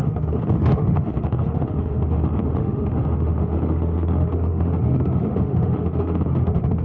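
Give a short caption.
Steady, loud rumble of wind buffeting the microphone of a moving motorbike, mixed with its engine and tyre noise on the wet road, with a couple of brief clicks.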